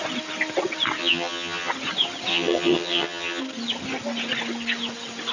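Chickens clucking, a run of short, sharp calls one after another. A long steady low tone is held under them from about two-thirds of the way in.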